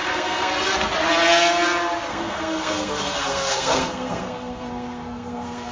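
Race car engine at speed on the track, its note rising to a peak about one and a half seconds in, then falling in pitch as the car passes by and draws away.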